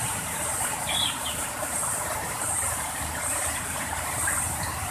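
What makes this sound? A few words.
insect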